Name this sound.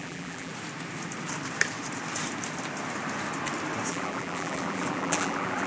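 rustling leaves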